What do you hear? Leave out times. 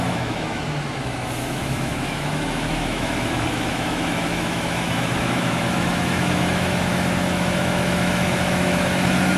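Mercedes-Benz Arocs 3240 8x4 concrete mixer truck's diesel engine running as the truck drives up, its sound growing steadily louder as it comes closer.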